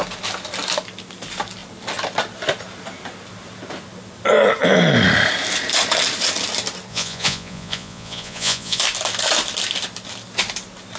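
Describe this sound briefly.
Trading-card pack wrappers being torn open and crinkled.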